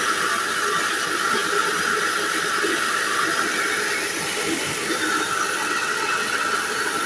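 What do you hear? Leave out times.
Small rice huller milling paddy: its motor and rotor run steadily with a constant hiss of grain rushing through and milled rice pouring from the chute.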